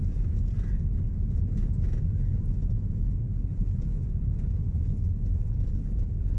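Car driving along a paved road, heard from inside the cabin: a steady low rumble of engine and road noise.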